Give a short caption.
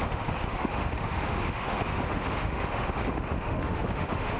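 Steady wind rushing over the microphone of a camera on a motorcycle moving at highway speed, with the bike's road and engine noise underneath.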